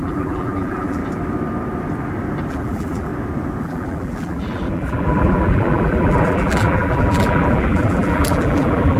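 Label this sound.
jet airliner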